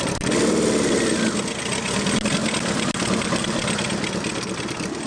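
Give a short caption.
Kawasaki KZ1000 air-cooled inline-four motorcycle engine running as the bike rides away.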